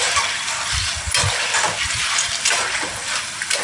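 Thin strips of raw jackfruit deep-frying in hot oil, a steady sizzle, the chips now crisp and golden. A metal slotted spoon stirs and lifts them in the pan, with a few sharp clicks.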